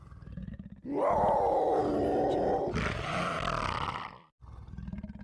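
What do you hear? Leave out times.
Leopard roaring.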